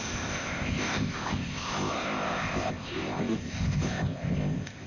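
The four model gas turbine engines of a large radio-controlled Avro Vulcan running, a loud steady rush of jet noise with a thin high whine over it, on the runway. A few heavier low thumps come near the end.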